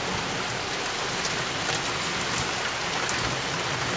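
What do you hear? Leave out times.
Heavy downpour during a thunderstorm: steady rain hiss.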